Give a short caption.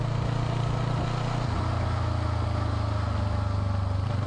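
Motorcycle engine running at highway speed, with a steady rumble of wind on the microphone; the engine note drifts gently up and down as the speed changes.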